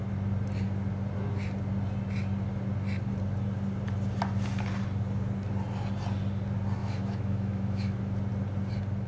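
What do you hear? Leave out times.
A steady low hum.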